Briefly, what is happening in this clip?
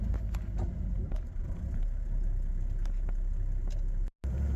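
Four-wheel drive's engine and road noise while driving slowly through town.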